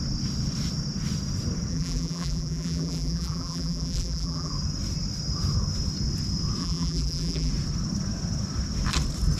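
Insects droning steadily at a high pitch, over a low rumble. There are a few sharp clicks about eight and a half seconds in.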